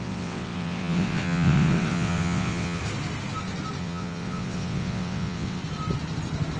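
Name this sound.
engine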